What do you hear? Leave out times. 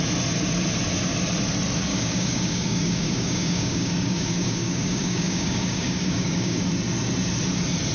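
Gas power burner of a Pacific Steel fire-tube steam boiler firing on its main flame just after lighting: a loud, steady rush of burner fan and flame with a low hum.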